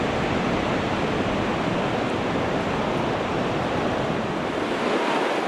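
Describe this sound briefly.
Ocean surf washing onto a sandy beach, a steady rushing hiss.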